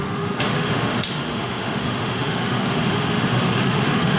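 KitchenAid stand mixer running with its whisk attachment, beating thick cheesecake batter in the steel bowl: a steady motor whir with a constant hum. A spatula knocks against the bowl twice in the first second and a half.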